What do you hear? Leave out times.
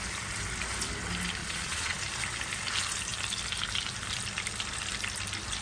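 Marinated malai tikka chicken leg pieces sizzling and crackling in hot oil in a nonstick frying pan, with a low steady hum underneath.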